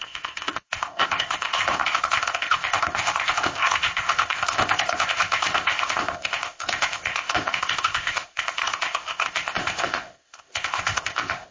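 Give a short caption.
Continuous typing on a Ducky ProjectD Tinker 65% mechanical keyboard with Cherry MX Brown switches.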